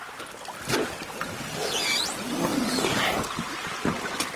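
Inflatable kayak being dragged over a beaver dam: its hull scrapes and squeaks against the sticks, with a knock about a second in, over the steady sound of water running through the dam.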